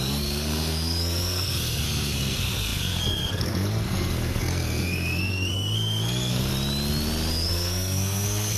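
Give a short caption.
Turbocharged Nissan 240sx KA24DE engine pulling through the revs. The engine note climbs and drops several times with gear changes and lifts, and the turbo's whistle rises and falls with it.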